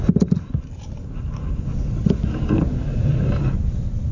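Wind buffeting the microphone in a low, steady rumble, with a few quick knocks about half a second in.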